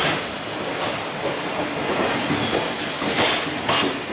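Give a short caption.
Container wagons of a departing freight train rolling past.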